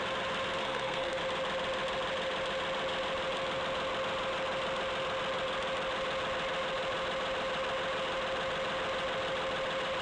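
Automatic pocket tissue making and packing machine running at speed: a loud, steady mechanical noise with a constant tone through it.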